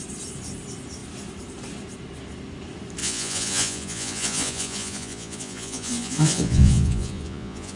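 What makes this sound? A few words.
plastic bag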